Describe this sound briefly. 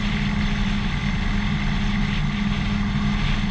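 Harley-Davidson Dyna Fat Bob's air-cooled V-twin engine running steadily, heard through a GoPro mounted on the motorcycle.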